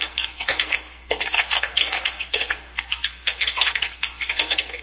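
Typing on a computer keyboard: a quick, uneven run of quiet keystroke clicks with brief pauses between bursts.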